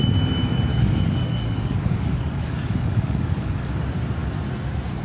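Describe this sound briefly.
City street sound: a steady low traffic rumble with people's voices in the background.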